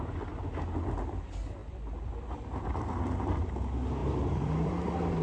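A motor vehicle's engine working up a steep climb. Its pitch rises about four seconds in, holds, then drops just before the end, and the sound grows louder as it comes closer.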